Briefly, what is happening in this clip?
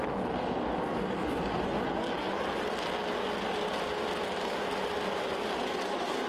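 A field of open-wheel single-seater race cars with their engines running together in a dense, loud mixed drone.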